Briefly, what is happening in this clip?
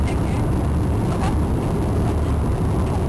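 Steady loud roar of an Airbus A340-300's four jet engines and airflow heard inside the passenger cabin as the airliner rolls on the ground, with a few light knocks and rattles.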